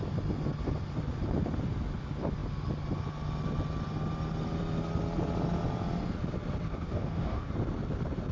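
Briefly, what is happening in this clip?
Yamaha FZ1's inline-four engine running as the motorcycle is ridden on the road, mixed with wind noise on the microphone.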